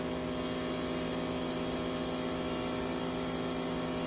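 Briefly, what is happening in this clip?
Sun Joe SPX3000 electric pressure washer running steadily, its motor and pump holding one steady pitch while it drives water through a sewer jetter hose fed into a clogged drain pipe.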